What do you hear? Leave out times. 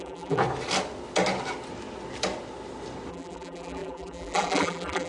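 Metal tongs clicking and knocking against a wire rack over a foil-lined sheet pan as pieces of glazed pork are picked up and turned over.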